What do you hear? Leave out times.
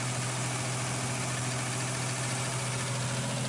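1986 Buick Grand National's turbocharged 3.8-litre V6, freshly rebuilt, running steadily at a fast idle of about 1,700 rpm to warm up on its first start.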